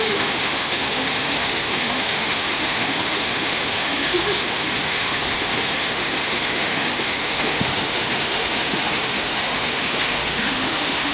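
Small artificial waterfall: thin streams of water splashing into a shallow pool, making a steady hiss that softens slightly about seven and a half seconds in.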